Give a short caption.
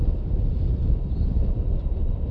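Airflow in flight buffeting the microphone of an action camera on a selfie stick during a tandem paraglider flight: a steady low rumble of wind noise.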